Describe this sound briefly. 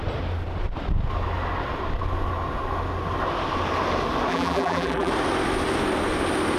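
TransPennine Express Class 185 diesel multiple unit approaching and passing close by: its diesel engine runs under power while wheel and rail noise builds as it draws level.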